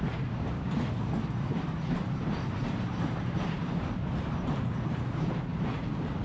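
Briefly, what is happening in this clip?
Heyn Berg- und Talbahn (hill-and-valley carousel) running at full speed: a steady, loud rumble with clatter from the cars rolling over the undulating circular track.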